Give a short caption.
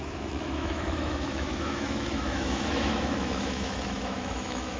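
Multirotor agricultural spray drone flying overhead.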